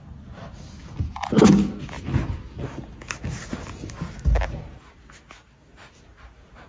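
Tiger cub giving a short call that falls in pitch, the loudest sound, a little under one and a half seconds in. Scattered light taps and a dull thump about four seconds in come from its movements.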